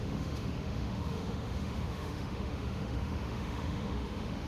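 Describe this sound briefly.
A steady low rumble of running machinery, even in level throughout.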